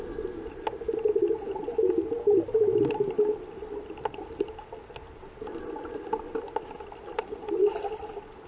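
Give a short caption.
Underwater sound picked up by a camera in a waterproof housing: a muffled, wavering hum with scattered sharp clicks and crackles.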